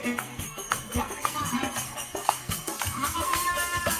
Pachmarhi, Madhya Pradesh, Inde - Hindus singing a pray
In the end of afternoon, a group of men sings in a very small temple.
Pachmarhi, Madhya Pradesh, India, 18 October 2015, 17:03